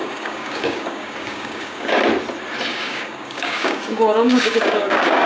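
Eating by hand from steel bowls: a few faint clicks and scrapes of fingers against the metal, one short louder noisy sound about two seconds in, then a person's voice near the end.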